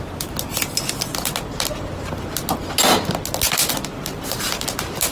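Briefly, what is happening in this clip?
Wood kindling fire crackling and popping, sharp irregular snaps over a low hiss of burning.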